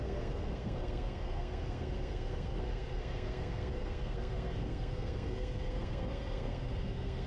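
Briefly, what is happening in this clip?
Kawasaki Ninja 250 parallel-twin engine running through a BEET Japan NASSERT Evolution Type II black titanium slip-on muffler, holding a steady pace on the road.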